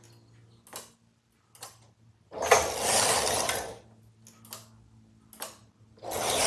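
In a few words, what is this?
knitting machine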